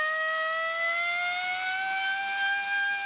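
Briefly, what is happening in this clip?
Hand-cranked metal air raid siren (YaeTek, rated 115 dB) being wound up.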